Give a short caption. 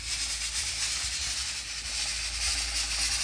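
Hanabishi 8-quart aluminium pressure cooker hissing steadily as steam escapes through its pressure valve, a sign that it is up to pressure.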